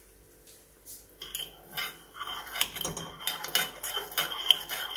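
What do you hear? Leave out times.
Metal teaspoon stirring coffee inside an aluminium moka pot, clinking and scraping against the pot's sides. A few light clicks come first.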